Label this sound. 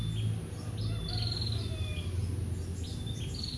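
bird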